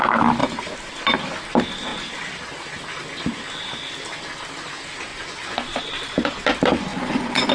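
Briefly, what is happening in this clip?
Scattered knocks and clatters of objects being handled, some in quick clusters, over a steady low hiss, with a faint high tone coming and going.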